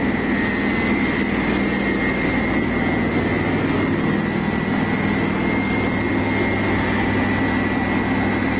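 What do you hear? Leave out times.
Rice-husk-fired steam boiler plant machinery running steadily and loudly: a constant low hum with a high, steady whine over it.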